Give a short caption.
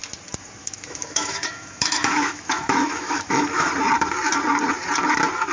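Whole spices (cumin and coriander seeds, peppercorns, cloves, cinnamon, bay leaves) sizzling in hot oil in a steel pot, stirred with a metal slotted spoon that clicks and scrapes against the pot.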